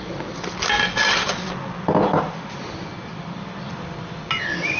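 Silicone pastry brush stirring an egg-yolk, butter and cream mixture in a small glass bowl, knocking against the glass in a few sharp clinks, the loudest just after two seconds. A brief high squeak near the end.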